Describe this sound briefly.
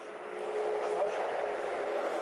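A road vehicle passing on the street.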